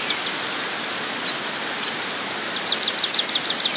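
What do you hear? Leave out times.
Marsh ambience: a steady outdoor hiss.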